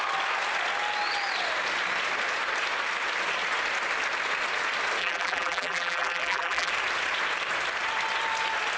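Audience applauding steadily and thickly at the end of an orchestral performance, with a couple of voices calling out faintly about a second in and near the end.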